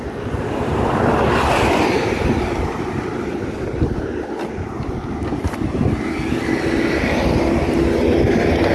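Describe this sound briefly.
Cars driving past on the road.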